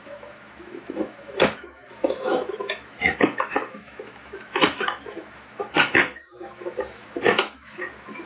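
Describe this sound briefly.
Cardboard box being handled and opened: irregular knocks and taps on the cardboard.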